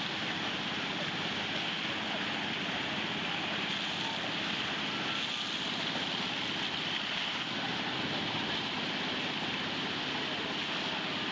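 Steady rushing hiss of water: a hose jet spraying in an arc across a pond and splashing onto its surface.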